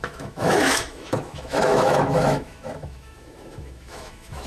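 Pencil scratching along the edge of a steel combination square across the benchwork top, two strokes about a second and one and a half seconds in, with small knocks as the square is set down and shifted.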